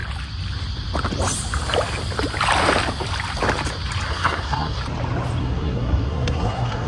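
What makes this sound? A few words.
water splashing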